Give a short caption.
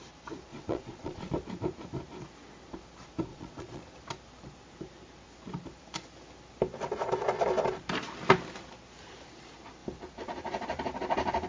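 Felt-tip permanent marker dabbing and scrubbing on the ridged plastic grille of a model locomotive body shell, its ink running low: a run of light ticks.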